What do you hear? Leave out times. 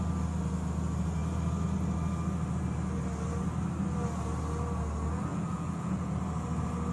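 Diesel engine of a Volvo EW160 wheeled excavator running steadily under hydraulic load, with wavering whining tones as the boom swings its mowing basket down toward the ditch.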